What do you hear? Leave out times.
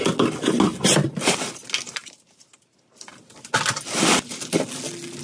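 A cardboard delivery box being opened by hand.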